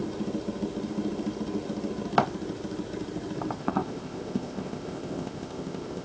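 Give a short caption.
Fidget spinner spinning flat on a wooden tabletop, giving a steady whir that slowly eases off.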